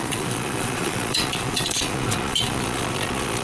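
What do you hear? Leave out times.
Steel cleaning rod and patch clicking and scraping against the inside of a 1911 pistol's steel magazine body as the rod is worked through it: a handful of scattered light metallic clicks.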